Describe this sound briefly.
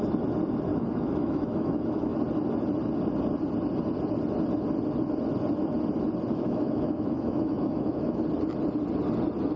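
Steady cabin noise inside a jet airliner in flight.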